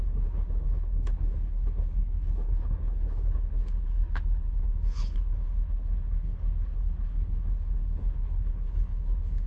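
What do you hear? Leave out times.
Semi-truck diesel engine idling, a steady low rumble heard inside the cab.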